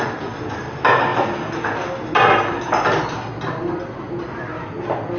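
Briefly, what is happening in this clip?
Kitchen things being handled off to the side: about four sharp knocks and clatters of metal and dishes, each ringing on briefly.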